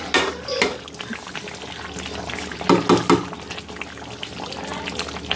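Chicken and potato curry bubbling in a karahi as its water cooks down, with steady liquid bubbling and popping. A quick cluster of knocks stands out about three seconds in.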